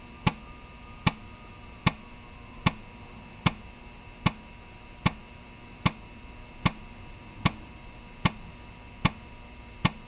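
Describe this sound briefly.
Alps 3.5-inch floppy drive reading a disk track by track.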